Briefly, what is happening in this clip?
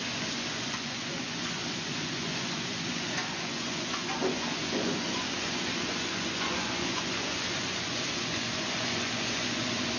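Sliced onions sizzling on a hot flat-top griddle, a steady frying hiss.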